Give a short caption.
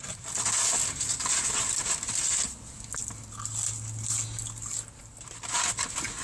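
Close-up chewing and crunching of crispy fried chicken. The crisp crackling comes in several loud bursts, with quieter stretches between.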